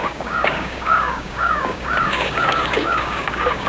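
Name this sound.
bird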